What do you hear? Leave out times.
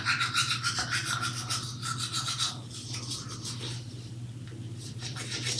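Toothbrush scrubbing teeth in quick, scratchy strokes.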